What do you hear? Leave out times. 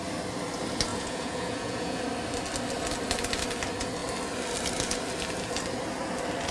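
Handheld butane torch burning with a steady hiss, lit with a sharp click as it starts. The flame is played over skewered shrimp on a hot griddle to brown them.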